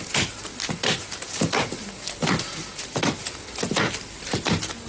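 A man doing the Kalaripayattu crocodile walk, a low push-up-like move along the floor, making sharp, even strokes of sound in time with the movement, about one every 0.7 seconds, some of them doubled.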